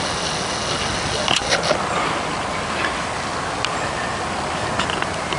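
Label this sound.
clicks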